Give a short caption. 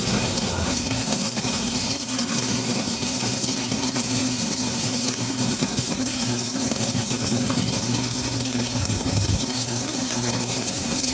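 Stick (shielded metal arc) welding: the electrode's arc crackles and sizzles steadily, with a steady hum beneath.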